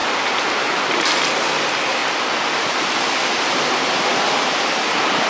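Steady, even rushing outdoor noise, with one brief sharp rustle about a second in.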